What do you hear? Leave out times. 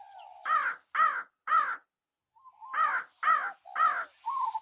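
A crow cawing: three runs of three calls each.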